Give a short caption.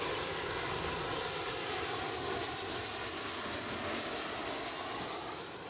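Jet airliner on short final passing close by, its engines running loud with a high whine over a broad rush.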